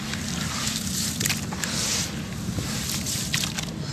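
Hands swishing and stirring soaked, mushy sand-cement in a basin of muddy water, with light sloshing and scattered small crackles, over a steady low rumble.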